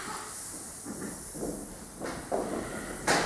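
A large cloth sheet handled by several people on a stage: soft rustling and shuffling, with one sharp snap about three seconds in, over a steady hiss.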